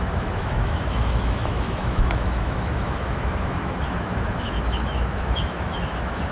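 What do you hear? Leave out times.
Riverside ambience: a steady low rumble.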